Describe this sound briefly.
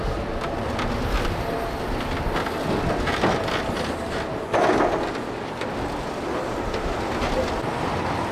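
Heavy earthmoving machinery at work.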